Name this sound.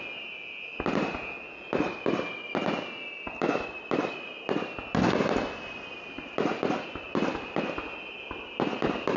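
fireworks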